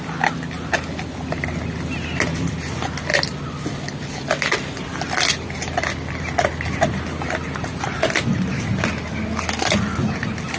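Rottweiler chewing a raw pork bone: irregular sharp crunches and cracks of teeth on bone, roughly one a second.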